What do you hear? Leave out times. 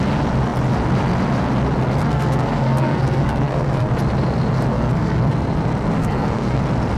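In-car sound of a late model stock car's V8 running at low speed on a pace lap under caution, a steady low drone.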